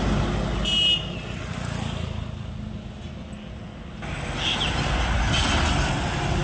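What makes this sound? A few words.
truck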